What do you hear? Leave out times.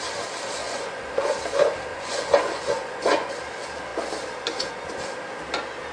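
Wooden spatula scraping and knocking against a wok as fried shiitake strips are tossed with sesame seeds in a sticky soy-sugar glaze. The strokes come irregularly.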